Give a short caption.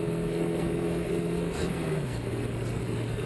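Chevy Cobalt 2.2L four-cylinder engine pulling hard at full throttle.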